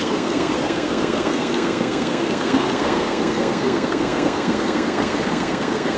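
Small mountain stream running over rocks: a steady rush of flowing water.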